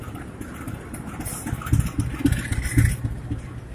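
Diesel passenger-train locomotive running as it pulls away directly below, its low engine drone loudest about two to three seconds in, with two heavy knocks and a hiss over the top at that point.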